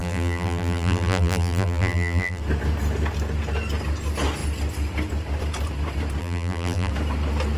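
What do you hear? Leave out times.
Hitachi EX110 excavator's diesel engine running steadily at close range, a deep, even drone with scattered knocks and clanks over it.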